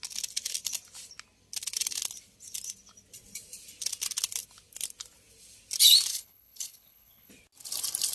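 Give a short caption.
A knife snipping fresh greens against the thumb in short, crisp, scattered cuts.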